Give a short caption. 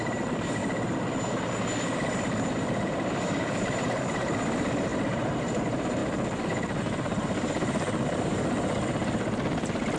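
Mil Mi-8-family military helicopter landing.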